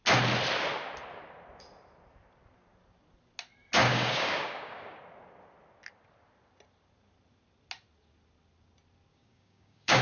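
Three single semi-automatic rifle shots from an M14-pattern 7.62×51mm rifle firing Federal XM80C ball ammunition, the first right at the start, the second about three and a half seconds in and the third near the end. Each crack is followed by a long echoing tail, with a few faint small clicks in between.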